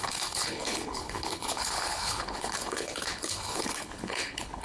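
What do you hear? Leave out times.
Gift-wrapping paper being unwrapped from a box by hand: soft, irregular crinkling and tearing.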